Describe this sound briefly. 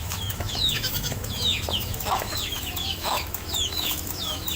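Birds chirping around a farmyard: many short, quick, falling chirps that keep coming.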